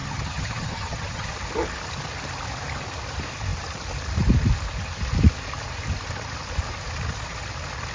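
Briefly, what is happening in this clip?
Steady trickle of running water at a backyard pond.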